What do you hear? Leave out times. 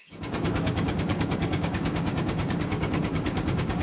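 Boat engine running close by, a fast, even pulsing with a strong low hum.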